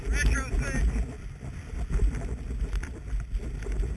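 Skis running over packed snow, heard through a knee-mounted action camera with wind buffeting the microphone: a steady low rumble and scrape. About half a second in, a brief high, voice-like call.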